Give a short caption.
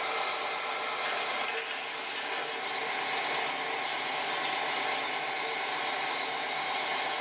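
Mobile crane's diesel engine running steadily under load as it lowers a turntable span, a continuous rasping mechanical noise with faint steady whines.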